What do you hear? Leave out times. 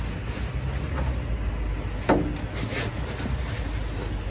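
Leather welding gloves rustling and rubbing as they are pulled on.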